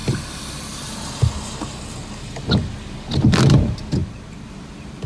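Gusty wind buffeting the phone's microphone: a steady rush broken by short bumps, with the strongest gust about three seconds in.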